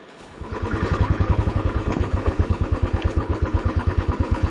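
Royal Enfield Classic 350's single-cylinder engine starting about half a second in and settling into a steady idle, with a quick, even beat of exhaust pulses.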